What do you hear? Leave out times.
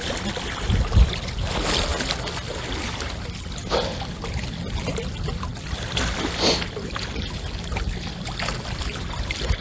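Steady low rumble of wind on a phone's microphone.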